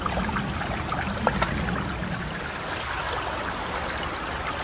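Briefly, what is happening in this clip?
A stream running over rocks, a steady rushing of water.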